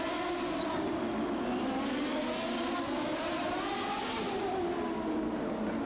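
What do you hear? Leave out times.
IndyCar race car engines at speed.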